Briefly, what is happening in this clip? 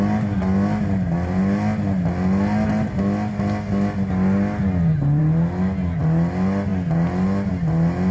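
Nissan coupe's engine revving hard in a burnout, rear tyres spinning in place.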